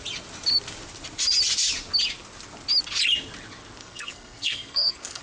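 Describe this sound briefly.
Budgerigar chick begging while a parent budgie feeds it: a fast run of raspy chirps with short high peeps repeating throughout.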